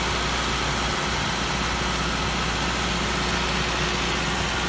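Engines of a trailer-mounted concrete line pump and a concrete mixer truck running steadily while concrete is pumped through the hose.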